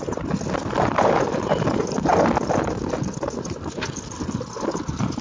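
Golf cart driving over a bumpy dirt and gravel shoulder, its body rattling and knocking irregularly as it jolts along.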